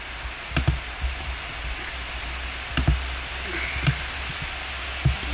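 A few sharp computer mouse clicks, about four scattered through, over a steady low hum and faint hiss.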